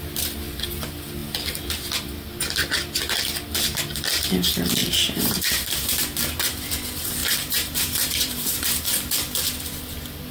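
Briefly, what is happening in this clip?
A deck of tarot cards being shuffled and handled by hand.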